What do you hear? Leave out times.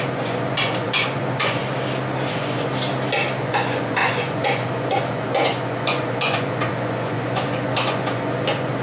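Spoon clinking against a glass mixing bowl as a thick mixture is stirred, in irregular light taps.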